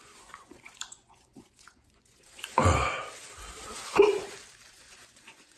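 A man biting into a buffalo wing: a short noisy sound near three seconds in, then one sharp bite a little past four seconds in, the loudest sound, with a brief tail of chewing.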